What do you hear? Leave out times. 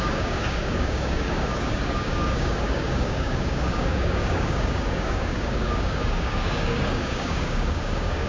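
City street traffic noise, steady, with a heavy low rumble of vehicles passing.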